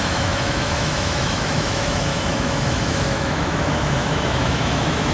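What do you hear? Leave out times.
City avenue traffic.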